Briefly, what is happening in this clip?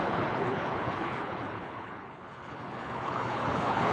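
Jet airliner engine noise: an Airbus A380 rolling out just after touchdown.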